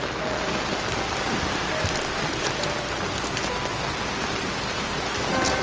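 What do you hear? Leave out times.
Steady heavy rain falling, with scattered faint taps of drops through it.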